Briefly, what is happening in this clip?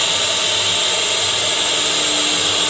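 CNC wood router spindle running with its bit cutting grooves into a wooden board: a steady, high-pitched whine mixed with cutting noise.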